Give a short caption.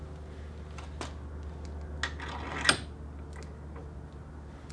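Steel parts of a homemade wedge-type quick change toolpost clicking, clinking and knocking as it is test-fitted on a lathe's compound slide: the clamping stud, toolpost body, nut and tool holder handled and set in place.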